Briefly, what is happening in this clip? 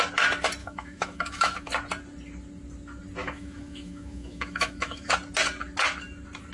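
Scattered plastic clicks and knocks from a Campark T70 trail camera being handled: its hinged case is opened and batteries are pushed into the battery compartment. A low steady hum runs underneath.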